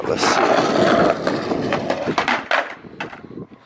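Skateboard wheels rolling on a concrete sidewalk, with a few sharp clicks around the middle, dying down in the last second.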